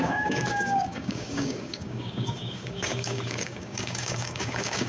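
Plastic snack-cake wrapper crinkling and crackling in the hands in quick irregular clicks.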